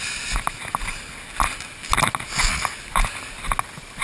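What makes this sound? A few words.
footsteps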